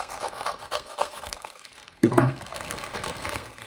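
A plastic postal mailer bag crinkling as it is cut open with scissors and the bubble-wrapped contents are pulled out, with a louder rustle about two seconds in.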